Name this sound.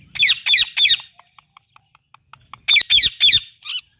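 parrot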